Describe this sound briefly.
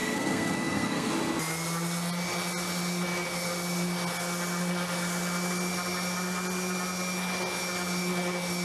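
Electric random orbital sander running steadily while sanding the wood of a cedar box, a continuous motor whine.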